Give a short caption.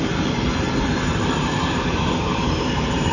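Steady turbine whine and rush of a parked Lockheed L-1011 TriStar's auxiliary power unit running.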